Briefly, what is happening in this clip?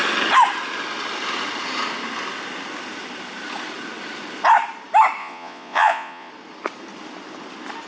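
Small poodle-type dog barking: sharp, high yaps in quick runs of a few barks.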